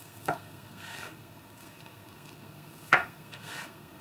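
Kitchen knife cutting through a peeled hard-boiled egg and knocking onto a wooden cutting board: two sharp knocks, the second louder, with faint scraping between.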